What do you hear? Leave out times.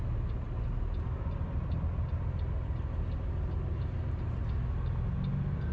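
Cummins ISX diesel engine of a Kenworth W900L semi truck running at low speed, heard from inside the cab as a steady low rumble, with faint regular ticking over it.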